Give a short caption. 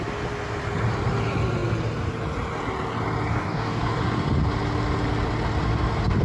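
Large diesel engine running steadily.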